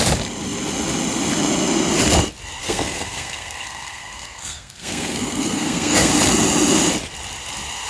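Indian cobra hissing in long exhaled breaths, each about two seconds, with quieter pauses between. Two full hisses, and a third begins near the end.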